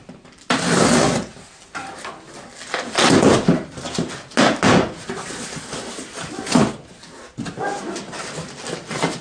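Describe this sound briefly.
A cardboard box being handled and moved.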